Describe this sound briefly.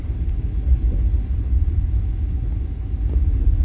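Train rumbling low and steadily.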